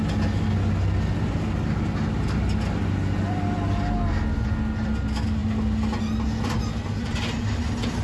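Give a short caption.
Steady low running rumble of the High Park park train's engine and open passenger cars as the train moves along, with scattered clicks and rattles.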